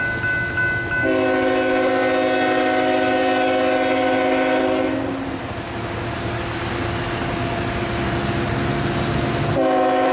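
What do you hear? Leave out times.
Norfolk Southern Tier 4 GE diesel locomotive's multi-chime air horn sounding the grade-crossing signal: long, long, short, long. Under it the locomotive's engine rumbles, growing as the train nears the crossing.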